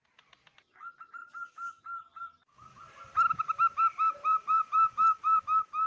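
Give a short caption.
Zebra dove calls, given as the hen in breeding condition calling to males: after a short silence come a few scattered clicking notes.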